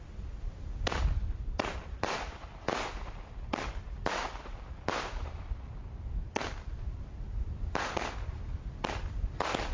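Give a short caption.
Nico Magic Djinn 16-shot consumer firework battery firing.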